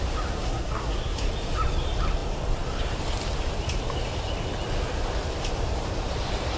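Woodland ambience: a few faint, short bird calls and scattered light ticks over a steady low rumble.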